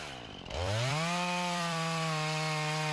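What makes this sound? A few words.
chainsaw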